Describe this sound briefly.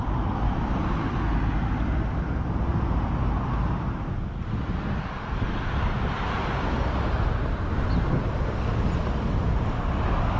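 Road traffic: cars passing one after another along a street, the noise swelling and fading as each goes by.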